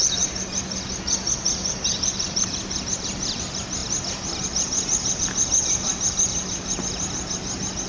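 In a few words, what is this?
bird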